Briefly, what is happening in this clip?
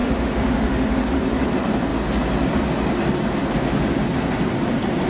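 Train passing on the track.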